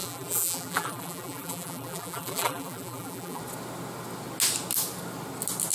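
Boiled snow crab legs being snapped and cracked apart by hand: a series of sharp shell cracks, the loudest bunched in the last two seconds. The crab is overcooked, which she says breaks it up too much.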